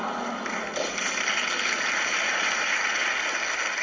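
Studio audience applauding, the clapping growing fuller about a second in.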